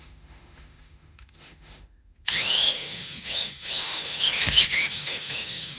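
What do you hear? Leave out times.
Kyosho Mini-Z Buggy radio-controlled car driven on a wooden floor: its small electric motor whines and its tyres squeal in bursts as it accelerates and turns.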